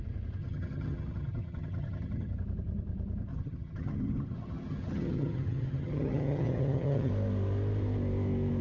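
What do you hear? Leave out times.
Can-Am Renegade 800 ATV's V-twin engine running and revving as it is ridden.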